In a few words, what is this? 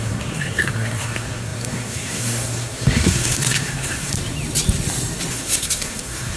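dishes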